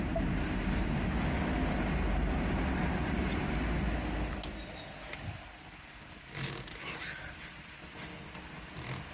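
A steady low hum in the car's cabin drops away about four seconds in, just after a sharp click. Faint taps and rustles follow, from a hand on the head unit's touchscreen and buttons.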